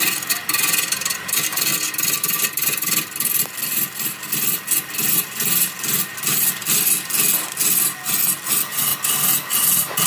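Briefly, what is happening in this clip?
Wood being turned on a lathe: a turning tool scraping and cutting the spinning wood in quick, uneven strokes.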